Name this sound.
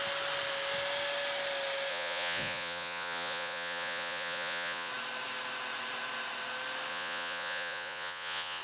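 angle grinder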